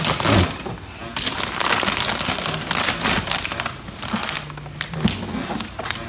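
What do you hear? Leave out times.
Wrapping paper being torn and crinkled by a baby's hands: irregular rips and rustles that come and go.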